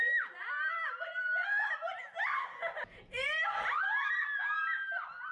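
Young women shrieking with laughter: long high-pitched squeals broken by bursts of giggling, with a long squeal that falls away near the end.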